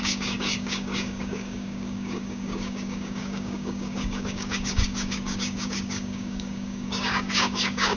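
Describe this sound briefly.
Felt-tip marker scratching back and forth on paper, colouring in with rapid strokes in several short spells, over a steady low hum.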